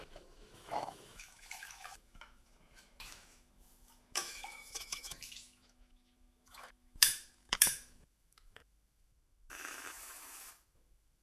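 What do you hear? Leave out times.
Kitchen sounds in quick succession: water and brewed coffee poured, with dishes and glass handled.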